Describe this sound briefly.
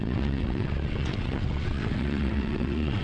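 Outboard motor running on a small inflatable boat underway in rough swell, with heavy wind and water noise. The engine's steady note comes through in stretches and fades between them.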